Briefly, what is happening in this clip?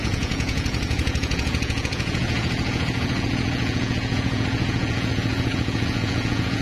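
Band sawmill running steadily with no wood in the cut: the drive motor drones and the blade spins freely.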